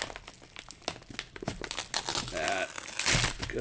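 Crinkling and rustling of a padded kraft mailer envelope being handled and lifted out of a cardboard box, a run of small crackles with one loud rustle a little past three seconds in.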